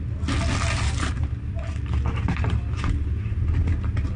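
Paper food tray and wrapper rustling as they are handled and set down, with a long crinkling burst about half a second in, then a few sharp clicks of plastic utensils.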